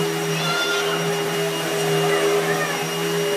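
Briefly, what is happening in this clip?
Vacuum cleaner motor running with a steady hum and a rush of air.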